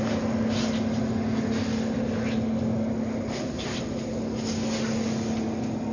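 A steady mechanical hum holding one constant low tone, with a few faint rustles and clicks over it.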